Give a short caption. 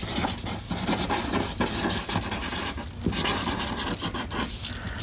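Posca acrylic paint marker scratching across paint-covered paper in quick cursive writing strokes. It comes as a run of short strokes with brief pauses in between.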